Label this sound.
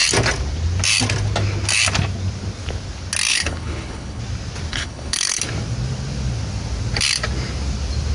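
ratchet wrench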